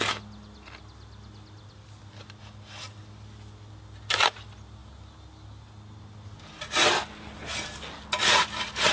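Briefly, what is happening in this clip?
Hand digging tool chopping and scraping into soil and turf: a few scattered sharp strikes.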